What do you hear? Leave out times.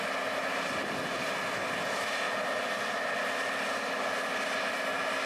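Tatra 813 trial truck's diesel engine running steadily under load as the truck crawls over a steep crest, a constant engine note with a high whine above it.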